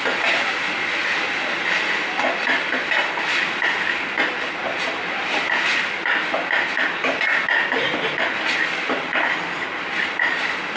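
Long steel spoon stirring a spice paste frying in oil in a stainless steel kadai: irregular clinks and scrapes of metal on the pan, several a second and thickest in the middle, over a steady frying hiss.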